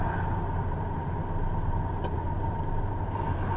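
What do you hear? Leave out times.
A truck's engine and road noise, heard from inside the cab while driving at a steady pace, with a thin steady high tone above the rumble.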